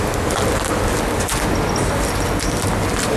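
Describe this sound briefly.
Irregular cracks and knocks of footsteps and brushing through dry debris and twigs, scattered unevenly.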